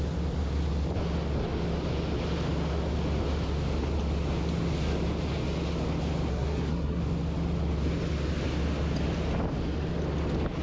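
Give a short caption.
Fishing boat under way: its engine hums steadily while water rushes along the hull and wake, with wind buffeting the microphone.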